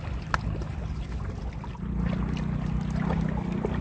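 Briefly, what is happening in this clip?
Muddy water trickling and pouring out of two plastic pipes set in a sand-and-mud dam, running onto wet sand.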